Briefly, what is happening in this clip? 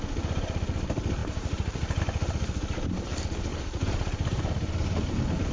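Small motorcycle engine running steadily at low speed while riding a rough, muddy dirt track, with scattered knocks and rattles from bumps.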